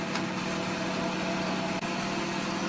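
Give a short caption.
Steady mechanical motor hum with several fixed tones over a light hiss, shifting slightly in pitch at a few sudden points.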